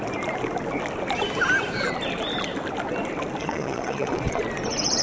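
Outdoor ambience: a steady hiss with scattered small bird chirps, and a fast high trill near the end.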